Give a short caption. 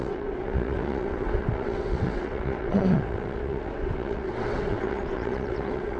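Bicycle rolling along a paved road.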